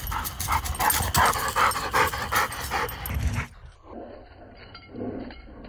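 A dog panting in quick, rhythmic breaths, about three a second. After about three and a half seconds the sound turns quieter and duller.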